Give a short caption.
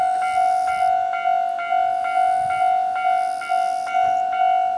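Level crossing warning bell ringing in quick, even strokes.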